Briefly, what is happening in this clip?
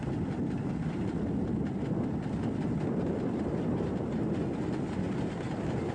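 Heavy snow-clearing trucks working through deep snow, a plough truck and a truck-mounted rotary snowblower: a steady, dense mechanical rumble of truck engines and the blower churning and throwing snow.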